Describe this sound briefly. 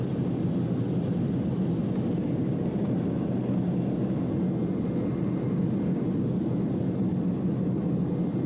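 Steady, low cabin noise of a jet airliner in flight: engine and airflow noise heard from inside the cabin.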